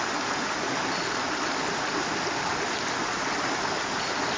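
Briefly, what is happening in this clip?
Steady rushing of a shallow stream running over rocks.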